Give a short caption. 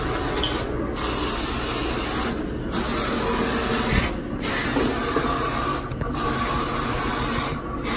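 Roland FJ-50 eco-solvent wide-format inkjet printer printing.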